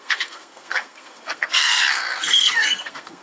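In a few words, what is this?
gull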